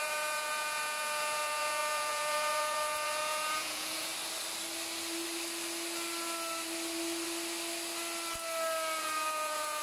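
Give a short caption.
Plunge router with a side fence cutting a rebate along the edge of a pine board: a steady high whine whose pitch sags and picks up again a few times as the cutter works through the wood.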